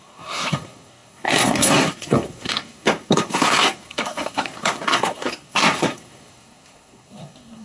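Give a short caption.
Handling noise as chainsaw parts are worked on a towel-covered bench: a run of short rustling and scraping bursts with a few sharp clicks. The fuel tank is being fitted to the powerhead.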